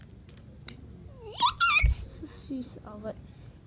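A child's high-pitched, wavering squeal, rising and then wobbling, about one and a half seconds in, with a dull thump right after it; short murmured speech follows.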